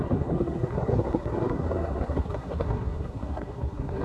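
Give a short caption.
A motor vehicle's engine running while driving, its pitch rising and falling a few times.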